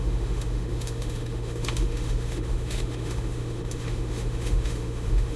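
Knife cutting through a baked quiche in a glass pie dish: a few faint, scattered clicks and scrapes of the blade, over a steady low hum.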